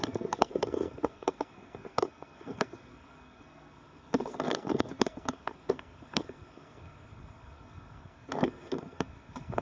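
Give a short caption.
Ultrasonic humidifier running, its water tank gurgling and bubbling in three bursts of irregular pops and glugs, over a faint steady hum.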